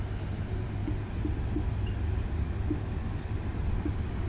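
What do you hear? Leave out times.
A steady low rumble of background noise.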